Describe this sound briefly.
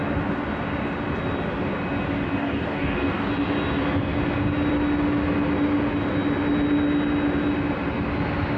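Boeing 777-200's twin Pratt & Whitney turbofans running at low power as the airliner rolls slowly after landing: a steady hum with a held droning tone.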